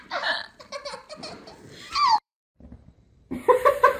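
A person laughing hard in quick repeated bursts. The laughter stops for about a second, two and a half seconds in, then starts again near the end.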